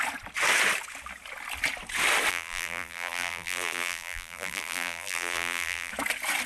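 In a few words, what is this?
water splashing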